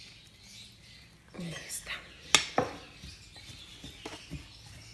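A metal spoon stirring chopped vegetables in a glass bowl, clinking against the glass several times in the second half, with one louder clink about two seconds in.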